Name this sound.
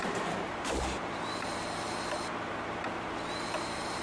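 machine hum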